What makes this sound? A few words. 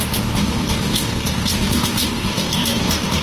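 outboard motor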